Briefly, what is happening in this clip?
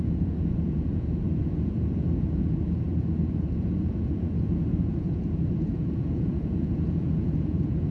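Cabin noise of a Boeing 737-800 climbing after take-off: the steady low drone of its CFM56-7B turbofan engines and rushing air, heard inside the cabin from a seat over the wing.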